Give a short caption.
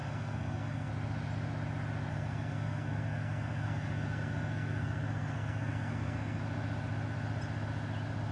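Tugboat's diesel engine running steadily under load while pushing a loaded gravel barge.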